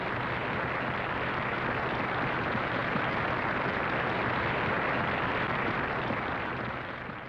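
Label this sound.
crowd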